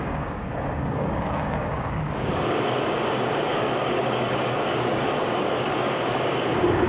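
Rockwell B-1B Lancer's four General Electric F101 afterburning turbofans roaring on full afterburner during takeoff and climb-out: a steady, rushing jet roar that turns brighter and hissier about two seconds in.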